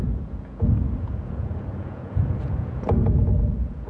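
Low rumbling noise on the microphone, swelling in several surges, with a brief voice sound about three seconds in.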